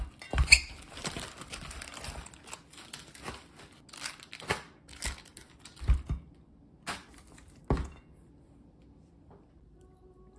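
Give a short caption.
Raw pork ribs slide out of a plastic bag into a stainless-steel bowl.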